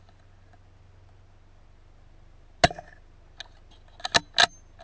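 A single shot from a CZ 457 bolt-action rifle in .17 HMR rimfire, about three seconds in. It is followed over a second later by a few sharp clicks, the loudest two coming close together near the end.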